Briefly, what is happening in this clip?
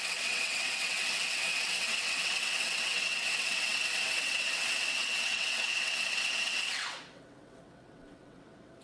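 Small electric food processor motor whirring as it purées chickpeas into hummus, switched on in three runs.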